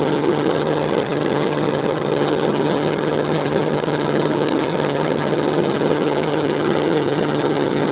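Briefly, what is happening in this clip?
Steady, loud rumble and rush of running noise, heard from a vehicle travelling at speed alongside a New Zealand Railways Ja-class steam locomotive. The locomotive working under steam is mixed in, with no distinct beat.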